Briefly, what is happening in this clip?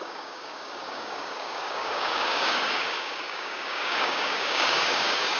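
Small waves breaking and washing up a sandy beach, the surf swelling and fading in slow surges.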